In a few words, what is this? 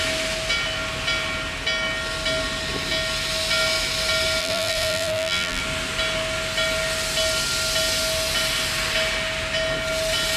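steam locomotive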